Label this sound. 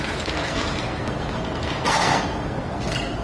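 cocktail shaker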